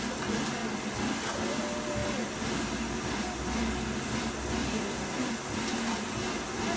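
Steady, loud hiss of steam escaping from the standing LNER B12 4-6-0 steam locomotive No. 8572.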